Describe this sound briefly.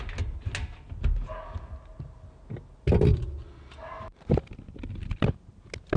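Small clicks and taps of hands working wires and the metal terminals of a well-pump pressure switch.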